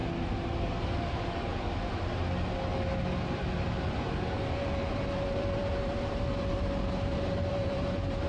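Tokyu 8500 series electric train running, heard from inside the car: a steady heavy rumble of wheels on rail with a steady motor whine. One sharp click comes near the end.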